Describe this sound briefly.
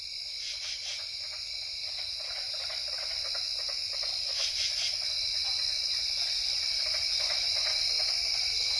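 Insect chorus, a steady high-pitched trill that fades in from silence and grows gradually louder.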